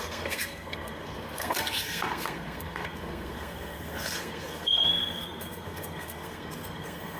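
Painting tools being handled along a baseboard: a few light taps and rubs, then one sharp clink with a brief high ring about four and a half seconds in, typical of a metal paint shield knocking against trim or the floor.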